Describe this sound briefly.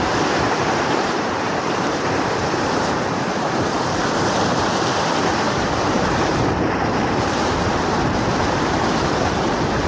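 Whitewater of a big-volume river rapid rushing loudly and steadily around a kayak, heard up close from the boat.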